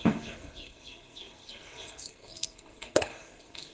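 A bird calling a quick run of short falling notes, about five a second, for a second and a half. Two sharp knocks come near the start and about three seconds in.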